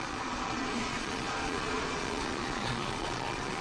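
Steady drone of a NASCAR Xfinity stock car's V8 engine on an onboard camera feed, played through a TV's speakers.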